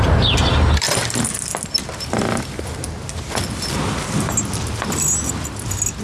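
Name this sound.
keys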